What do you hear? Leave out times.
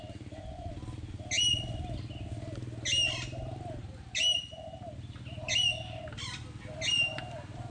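Aviary birds calling.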